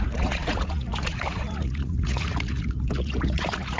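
A hooked porgy splashing and thrashing at the surface beside a kayak as it is reeled up and grabbed, in irregular short splashes over a steady low rumble.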